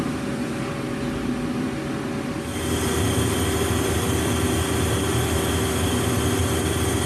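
Steady hum of running machine-shop equipment with several held tones. About two and a half seconds in it gets louder, with a fuller low drone and a thin high whine.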